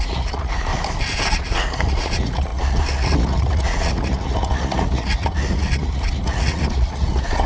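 Mountain bike ridden over bumpy grass, heard from a handlebar-mounted camera: a steady low rumble of wind and tyre vibration with constant rattling and knocking from the bike.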